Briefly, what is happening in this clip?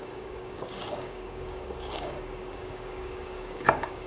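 Santoku kitchen knife chopping a green Italian pepper on a wooden cutting board: a few light taps.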